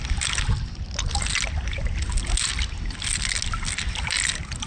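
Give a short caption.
Irregular clicks and rustles of a cast net being pulled and picked over by hand, its catch of small snails clattering against each other, over a steady low rumble.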